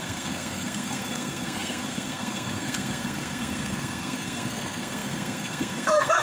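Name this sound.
rooster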